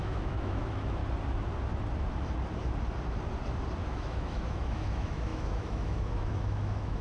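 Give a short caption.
Steady low rumble of road traffic, with faint engine hum swelling and fading as vehicles pass.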